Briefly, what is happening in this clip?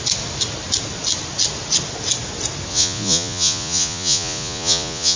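Hands massaging an oiled face.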